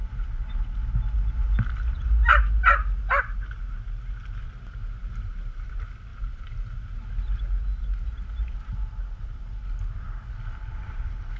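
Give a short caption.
Wind rumbling on an action camera's microphone, with a faint steady hum underneath.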